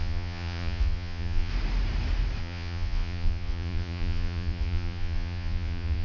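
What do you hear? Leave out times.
Steady rush of wind and water: wind buffeting the microphone over the hiss of spray and wash thrown up by a pilot boat running at speed alongside a ship's hull.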